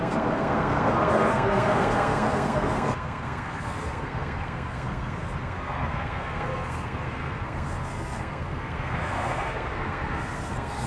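Outdoor urban background noise with distant traffic, a steady hiss that is louder for the first three seconds and drops abruptly about three seconds in.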